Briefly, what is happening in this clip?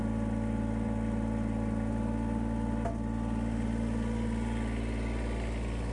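Kubota BX2380's three-cylinder diesel engine idling steadily.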